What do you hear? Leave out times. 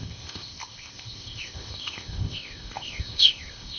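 A small bird calling.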